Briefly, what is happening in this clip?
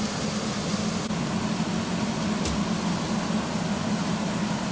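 A large truck engine idling: a steady low hum under a wash of street noise, with small shifts in the background a few times.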